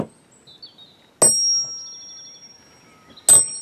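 Machined metal flywheels being set down and stacked: a soft thud on the cutting mat, then two sharp metallic clinks about two seconds apart, each ringing on with a high tone as steel and aluminium flywheels land on top of a brass one.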